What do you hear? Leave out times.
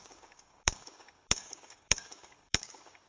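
Semi-automatic pistol shots.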